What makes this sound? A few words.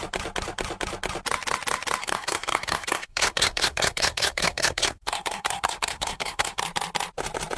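camera shutter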